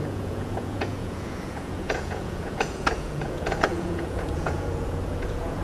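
Irregular light clicks and taps, about a dozen, over a steady low hum.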